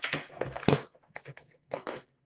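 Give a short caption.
Crinkling and rustling of a trading-card pack's wrapper and its small cardboard box being handled and torn open, in irregular crackly bursts with short pauses between.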